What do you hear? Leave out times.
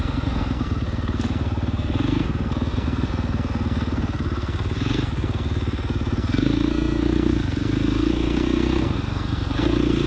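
Dirt bike engine running while being ridden, its revs rising and falling as the throttle opens and closes.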